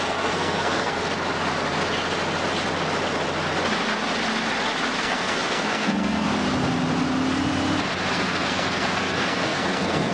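Rock rattling steadily through a quarry sorting plant and along a conveyor, with heavy machinery engines running underneath. A stronger engine tone comes in about six seconds in and drops away about two seconds later.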